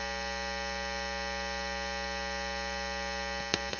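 Steady electrical mains hum, buzzy with many overtones and unchanging in level. A single sharp click sounds near the end.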